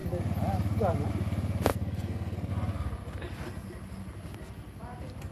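A motorcycle engine runs close by with a low, rapid putter for about three seconds, then fades away. A single sharp click sounds about one and a half seconds in.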